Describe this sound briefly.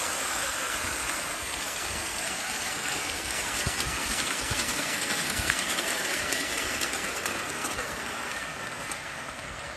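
O gauge live steam Mikado (2-8-2) model locomotive running on the garden railway track: a steady hiss of steam and running gear, with a few light clicks.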